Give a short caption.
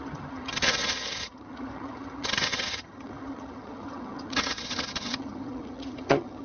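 MIG welder tacking sheet-metal patches into a steel truck tailgate.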